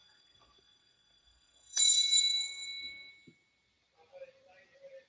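A hand-held metal triangle struck once, a bright ringing chime that fades away over about a second and a half.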